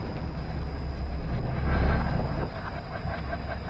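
Electric twin-shaft shredder running, its steel cutter discs turning with a steady, low mechanical rumble as they work on a plush toy.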